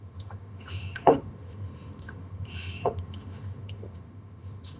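Mouth sounds of a man tasting a sip of whisky: working it round the mouth and smacking the lips, with two sharper smacks, one about a second in and one about three seconds in.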